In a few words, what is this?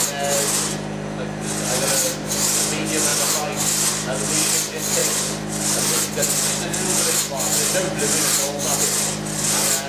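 crosscut saw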